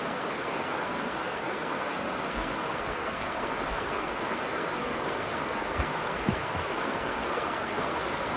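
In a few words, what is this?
creek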